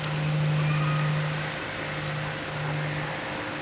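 A steady low mechanical hum that swells and eases every second or two, over a faint hiss.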